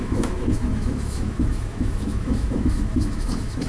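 Marker pen writing on a whiteboard, a run of faint short strokes as a word is written out.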